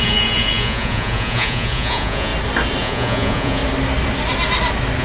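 Steady low rumble of street traffic from vehicles passing the shop, with a single short click about one and a half seconds in.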